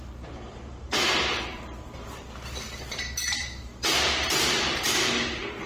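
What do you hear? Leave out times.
A hammer striking the 1/8-inch steel plate of a plasma-cut grill as it is knocked together: sharp metallic blows that ring and die away.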